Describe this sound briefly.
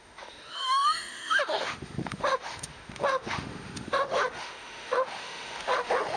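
German Shepherd giving a high, wavering whine.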